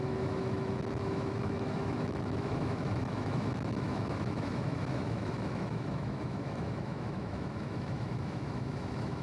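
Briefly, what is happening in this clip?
2017 Corvette Grand Sport's 6.2-litre LT1 V8 pulling hard in fourth gear at track speed, heard from inside the cabin over steady wind and road noise. The engine note falls as the car slows for corners and rises again as it accelerates out.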